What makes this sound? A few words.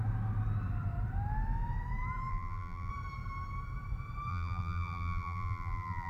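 siren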